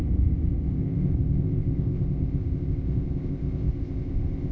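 Airliner's jet engines running at takeoff power, with the rumble of the wheels on the runway, heard from inside the cabin during the takeoff roll. A steady, loud rumble with a faint steady hum above it.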